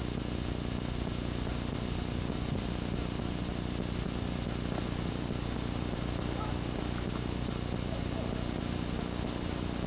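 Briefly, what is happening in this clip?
Steady low electrical hum and hiss with frequent faint, irregular clicks and crackles: the noise floor of an old analogue recording, with no other sound standing out.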